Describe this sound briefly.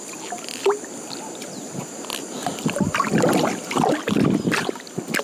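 Water splashing and sloshing with scattered knocks as a fishing net is handled in a river.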